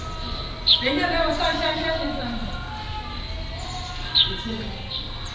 馬祖天后宮, Nangan Township - In the temple
Birds singing, In the temple